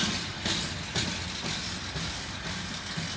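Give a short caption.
Long freight train of Freightliner covered hopper wagons rolling past close by, wheels clicking over the rail joints.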